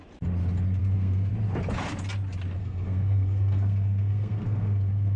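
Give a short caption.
Vehicle engine running while driving along a bumpy dirt track, heard from inside the cab as a steady low hum.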